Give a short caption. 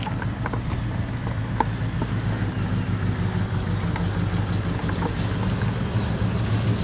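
1940 Cadillac Series 72 limousine's flathead V8 running steadily as the car drives slowly under its own power, its clutch now freed from the flywheel.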